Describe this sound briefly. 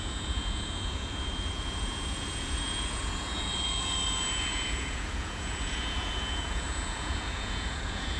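Motor of a radio-controlled trainer model airplane in flight, a steady high whine that rises and falls a little in pitch as the plane passes back and forth. Low wind rumble on the microphone runs underneath.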